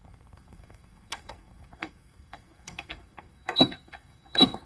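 Plastic pattern-selection buttons on a Brother EX660 computerized sewing machine being pressed over and over, a run of soft clicks. Near the end come two short high beeps as the machine confirms the button presses.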